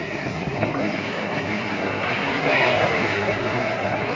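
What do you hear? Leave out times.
Truck engine running steadily under way with a low, even hum, heard from inside the cab together with road and wind noise.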